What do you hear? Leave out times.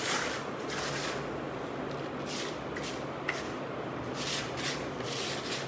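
Metal putty knife scraping and spreading coating over a textured plaster wall.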